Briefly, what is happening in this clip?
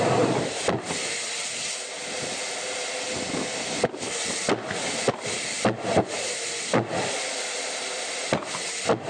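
Jet go-kart's pulsejet engine running with a loud, ragged roar broken by many brief drop-outs.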